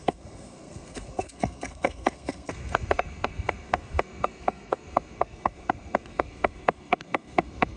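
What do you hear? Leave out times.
Large kitchen knife chopping onion and minced meat on a wooden board.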